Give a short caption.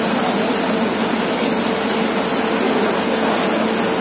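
A passenger ferry under way: a steady engine drone with a constant low hum, over the rushing of the churning wake water.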